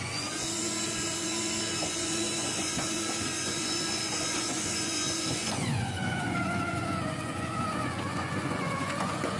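Electric paper shredder motor running with a whine. Its pitch rises about half a second in and holds steady. About two-thirds of the way through it drops sharply and keeps sagging lower as the motor slows under load.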